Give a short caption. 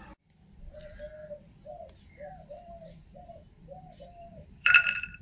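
A dove cooing in a run of short, evenly spaced coos.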